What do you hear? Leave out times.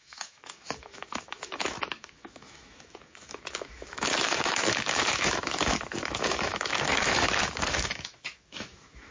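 Scissors snipping and cutting through a thin clear plastic bag, the plastic crinkling with many short crackles.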